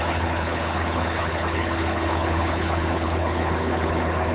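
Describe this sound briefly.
Four-spindle gun drilling machine running.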